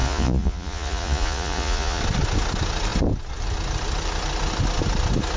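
Steady idling engine drone with rumbling low noise. The higher hiss drops away briefly twice, once under half a second in and again about two and a half seconds in.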